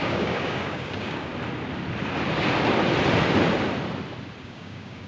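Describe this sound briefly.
Small ocean waves breaking and washing up a sandy beach.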